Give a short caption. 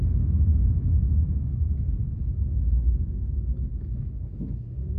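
Car cabin noise while driving: a steady low rumble of engine and tyres.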